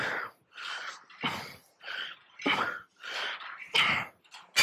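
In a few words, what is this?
breathing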